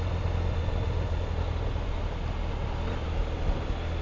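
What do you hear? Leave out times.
Motorcycle on the move at a steady speed, its engine and road noise a continuous low rumble that holds even throughout.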